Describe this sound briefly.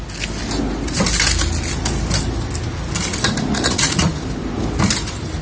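Playground rocking horse on a metal rocker frame clicking and knocking irregularly as a child rocks on it, over a low steady rumble.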